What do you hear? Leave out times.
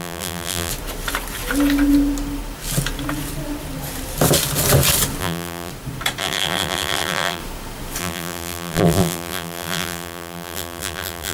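Gloved hands handling a plastic-cased РМГ-1 tape head demagnetizer and its coiled cord on a crinkly plastic sheet: scattered crinkling and rustling with small clicks and knocks.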